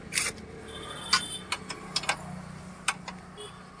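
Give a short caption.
Cordless impact wrench undoing the 16 mm nuts on a car's front suspension in several short bursts, between metallic clinks of nuts and tools being handled; a low steady hum runs underneath.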